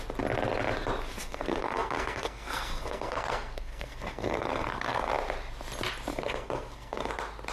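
Zipper of a padded BUBM headphone case being drawn shut around its rim in about six short rasping pulls.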